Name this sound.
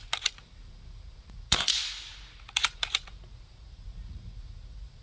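air rifle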